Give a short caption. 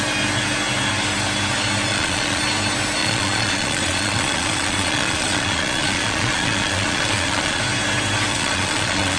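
Arçelik 7103 Y front-loading washing machine running with a steady electric hum.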